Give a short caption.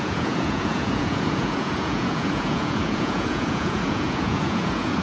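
River water rushing steadily over rocky rapids.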